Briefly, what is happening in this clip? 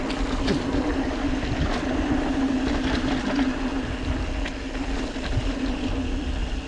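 Mountain bike rolling down a dirt singletrack, tyres crunching over dirt and gravel, with a steady humming drone that swells and fades and a low rumble with scattered small knocks from the trail.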